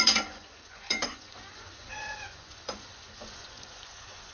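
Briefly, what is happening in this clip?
Steel spatula stirring soya chunks frying in hot oil in a non-stick kadhai: a steady sizzle under irregular scrapes and knocks of the spatula against the pan.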